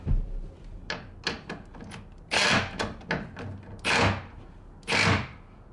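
Cordless Milwaukee Fuel impact driver running a nut down onto a bolt through a wooden deck-beam post, in four short bursts of about half a second each, beginning about two and a half seconds in. Before that, a few light clicks and taps as the socket is fitted onto the nut.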